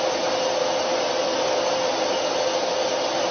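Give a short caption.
Hundred-year-old Karger bench lathe, its motor run by a frequency drive at 20 Hz, taking a light facing cut across a cast iron brake rotor with a negative-rake carbide WNMG insert.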